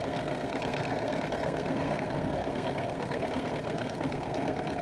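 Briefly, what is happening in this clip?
Kid Connection toy washing machine's small motor running steadily as it spins the drum with a dress inside.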